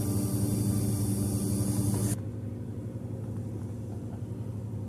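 Electric motor drive of a 3D-printed telescope mount turning its printed herringbone gears: a steady low mechanical hum with several steady tones, which drops in level about two seconds in.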